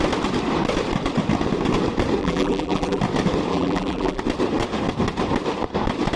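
Firecrackers packed inside a burning Dussehra effigy going off in rapid succession, a dense crackle of sharp bangs several times a second. It cuts off abruptly near the end.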